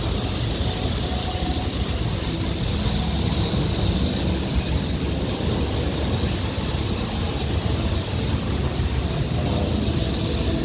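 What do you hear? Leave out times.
Steady hiss of a car wash's high-pressure spray wand jetting water onto a car.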